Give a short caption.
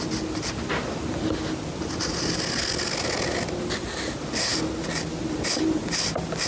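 Pencil drawing on a spiral sketchbook page: faint scratching strokes.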